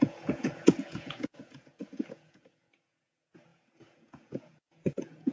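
Typing on a computer keyboard: runs of quick key clicks, a pause of about a second in the middle, then more keystrokes.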